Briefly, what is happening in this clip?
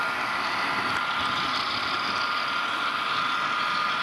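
HO-scale DCC sound-equipped locomotive running with its shell off: steady diesel engine sound from the decoder's small speaker, with a steady buzzing tone through it that the operators put down to the motor turning.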